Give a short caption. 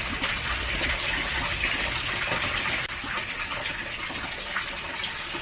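Water running steadily, like a tap filling a tub or drum.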